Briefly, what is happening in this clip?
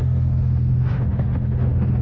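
Motorcycle engine running at road speed, with wind rushing over the microphone.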